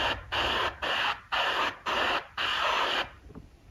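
Airbrush spraying paint in about six short bursts of hiss, each under half a second with brief gaps between, stopping a little after three seconds.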